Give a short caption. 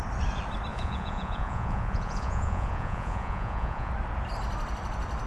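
A steady low rumble runs throughout.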